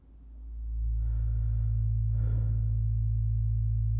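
A deep, steady low drone fades in over about the first second and then holds, with two soft breaths over it, about one and a half seconds in and again a second later.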